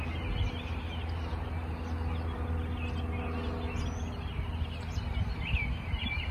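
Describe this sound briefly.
Small songbirds chirping and twittering in quick, repeated short notes throughout, over a steady low rumble.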